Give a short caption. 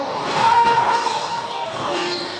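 Voices echoing around a school gym during a basketball game, with a basketball bouncing on the hardwood court.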